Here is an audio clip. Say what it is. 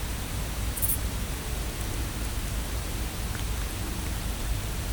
Soundscapes > Nature
20250906 03h00 Gergueil Garden ambience DJI single
Subject : Ambience recording from a garden in Gergueil. Recorded from under a wheel barrow. Date YMD : 2025 September 06 at 03h00 Location : Gergueil 21410 Bourgogne-Franche-Comte Côte-d'Or France Hardware : Dji Mic 3 internal recording. Weather : Processing : Trimmed and normalised in Audacity.